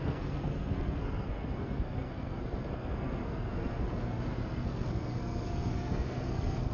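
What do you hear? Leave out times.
Sport motorcycle's engine running steadily at road speed, mixed with wind noise rushing over the microphone.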